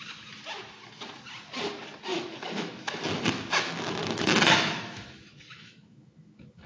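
Hands rubbing and squeezing an inflated latex balloon: a busy run of rubbery squeaks and rubbing, loudest a little before four and a half seconds in, dying away about a second later.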